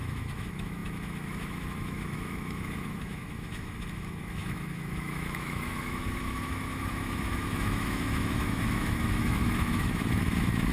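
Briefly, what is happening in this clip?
Cruiser motorcycle engine running at road speed under a constant rush of wind and road noise.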